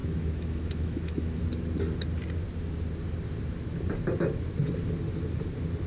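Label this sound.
hum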